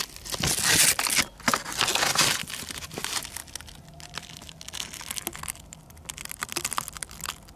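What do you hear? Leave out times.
Fabric sound-insulation jacket on an air-conditioner compressor being pulled open and wrapped shut by hand.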